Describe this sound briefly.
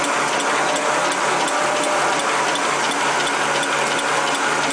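Napkin paper making machine running steadily, a dense rapid mechanical clatter over a constant hum.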